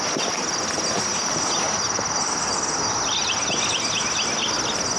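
Insects chirping in a steady, high, pulsing chorus, with a quick run of about eight short chirps a little past three seconds in. Faint scattered footsteps on dry grass and dirt.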